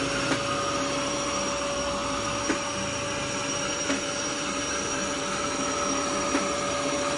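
Electrolux Well Q6 cordless stick vacuum running steadily with its brush attachment: a constant whine over the rush of suction, with a few faint clicks.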